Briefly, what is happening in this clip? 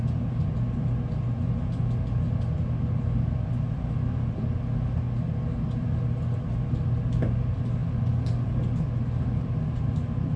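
Steady low mechanical hum, unchanging throughout.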